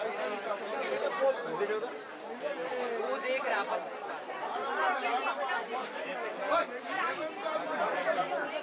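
Several people talking at once, a steady chatter of voices with no other clear sound standing out.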